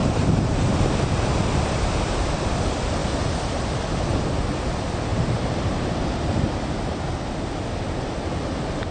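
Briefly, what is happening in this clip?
Large surf breaking on a rocky shore: a continuous heavy wash of breaking waves and churning whitewater.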